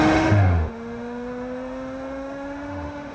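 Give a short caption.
Audi RS5 Sportback's 2.9-litre twin-turbo V6 accelerating in short passes, the engine note rising and dropping, with two loud rushing drive-bys.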